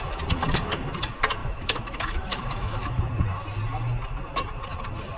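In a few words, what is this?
hand tools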